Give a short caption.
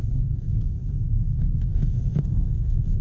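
A small 1.0-litre car driving slowly on a dirt road, heard inside the cabin: a steady low rumble of tyres and engine, with scattered small clicks and knocks.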